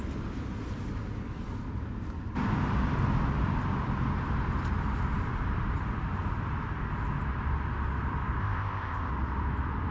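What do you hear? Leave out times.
Steady road traffic from a busy main road: a continuous rush of passing cars and tyres.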